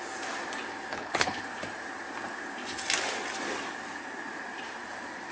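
A cat moving in a plastic basket and batting a weighted roly-poly toy: a few light knocks and clicks, one sharp click a little past half a second in, and a short clattering rattle around three seconds in as the toy is knocked and rocks.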